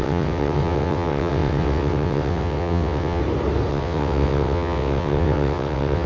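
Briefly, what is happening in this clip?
2018 Bard 3-ton wall-hung heat pump running steadily in cooling mode, its compressor and outdoor fan giving a low hum under an even rush of air.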